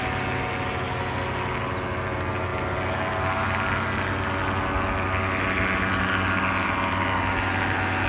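Powered paragliders' engines and propellers droning steadily overhead, the pitch drifting slightly as one passes. Rapid high chirps repeat throughout.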